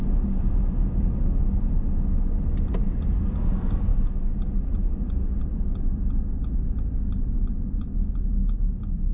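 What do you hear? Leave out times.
Car driving, heard from inside the cabin: a steady low rumble of engine and tyre noise.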